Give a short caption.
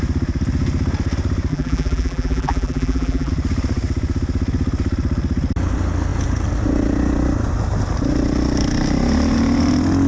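Enduro dirt bike engine running steadily at low speed along a muddy trail.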